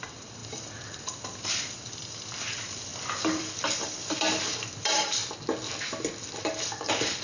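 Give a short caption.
A utensil scraping and clacking against a metal pan as chickpeas and bell pepper pieces are stirred in a thick masala, with a light frying sizzle.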